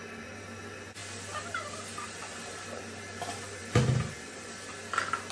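Marinated chicken sizzling in a hot frying pan while a spatula stirs it, over a steady low hum. There is a single dull thump about three and a half seconds in.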